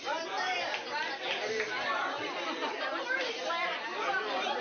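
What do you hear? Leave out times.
Several people chatting at once in a room, overlapping voices with no single speaker standing out.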